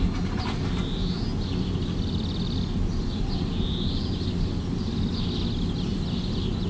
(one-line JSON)
{"title": "Halenfeld, Buchet, Deutschland - Dachdecker / Roofer", "date": "2014-07-15 15:00:00", "description": "Dachdecker decken eine Garage mit Blechprofilen, Vögel zwitschern.\nRoofers cover a garage with heet metal profiles, birds chirping.", "latitude": "50.26", "longitude": "6.32", "altitude": "500", "timezone": "Europe/Berlin"}